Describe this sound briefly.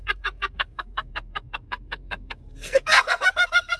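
A man laughing hard in a long, high-pitched cackle.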